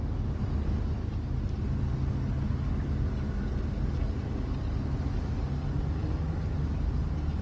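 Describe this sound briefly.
The ro-ro ferry Barfleur's engines and machinery running with a low, steady drone.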